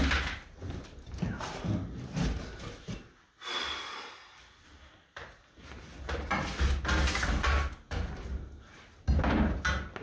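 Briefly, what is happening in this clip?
Plywood roof decking being worked loose from wooden rafters: irregular knocks, creaks and scraping of wood.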